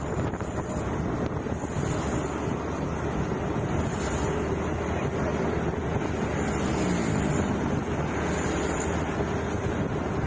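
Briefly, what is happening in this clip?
Wind buffeting the microphone on a moving vehicle, over the steady engine and tyre noise of trucks driving along the road.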